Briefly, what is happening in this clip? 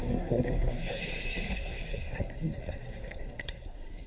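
A scuba diver breathing through a regulator underwater.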